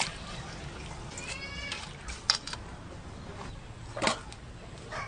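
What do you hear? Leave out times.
Knife clicking through enoki mushroom stems on a wooden board and water splashing as the mushrooms are rinsed in a steel bowl.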